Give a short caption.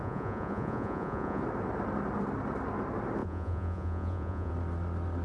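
Worn Super 8 magnetic soundtrack.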